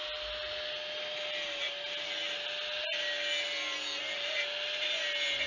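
Power tool grinding at the steel exhaust pipe where the flex joint goes, trimming it so the new joint will fit: a steady whine over a harsh, even scraping hiss.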